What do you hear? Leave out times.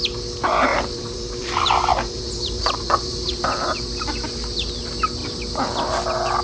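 Silkie chickens clucking in short, scattered calls while feeding.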